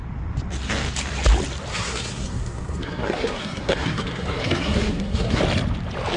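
Water sloshing and splashing as a large magnet-fishing magnet, salvaged from an MRI machine, is hauled up through the water on its rope, with a single thump about a second in.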